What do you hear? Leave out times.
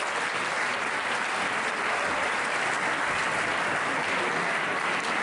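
Audience applauding steadily.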